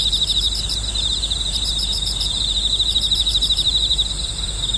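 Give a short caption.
Night insects chirping: a steady high trill.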